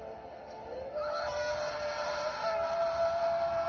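A boy's long, held scream of pain from hydrogen peroxide stinging his scraped knee. It starts as a lower wail, rises in pitch and gets much louder about a second in, steps higher again near the end, and is cut off sharply.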